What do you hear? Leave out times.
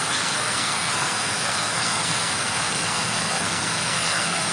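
Steady outdoor ambience by a small stream.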